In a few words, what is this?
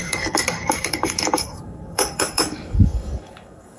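spoon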